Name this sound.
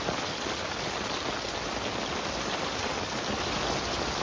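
rain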